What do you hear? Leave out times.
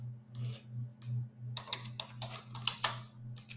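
Computer keyboard typing: short runs of keystroke clicks with brief pauses between them.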